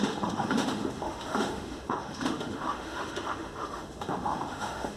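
Wooden spoon stirring a thick, boiling banana sweet in a metal pot, scraping along the bottom, with a couple of sharp knocks against the pot.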